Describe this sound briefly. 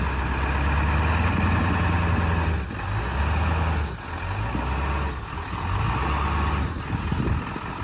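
Off-road 4x4 engine running at low speed, its low rumble swelling and easing as it crawls a rocky trail, with scattered knocks and clunks from the rough ground.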